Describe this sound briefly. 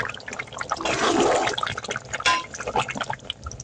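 Fish curry boiling hard in a pot, a steady bubbling and popping with a few louder pops.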